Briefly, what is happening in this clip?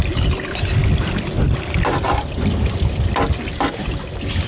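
Water sloshing and trickling against the side of a small boat.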